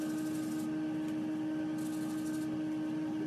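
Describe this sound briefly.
A steady motor-like hum at one unchanging pitch, even in level throughout.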